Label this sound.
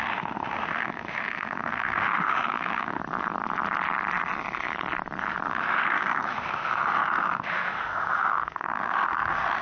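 shaving cream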